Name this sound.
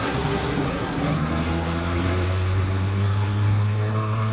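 tractor engine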